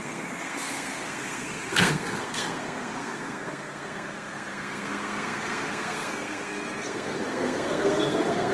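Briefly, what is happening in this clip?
Articulated trolleybus with traffic noise around it.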